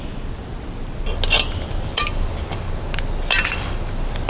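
A few sharp clinks and clicks of glass and metal as coffee-making gear is handled. The loudest comes about two seconds in, and a quick cluster follows about three and a half seconds in.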